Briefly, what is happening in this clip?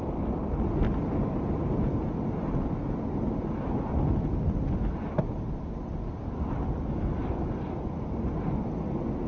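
Steady road and engine noise of a moving car, picked up by a dashcam microphone inside the cabin.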